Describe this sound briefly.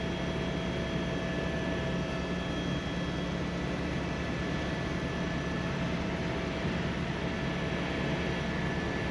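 Tour helicopter heard from inside the cabin in flight: a loud, steady rush of turbine and rotor noise, with several constant high whining tones over a low hum.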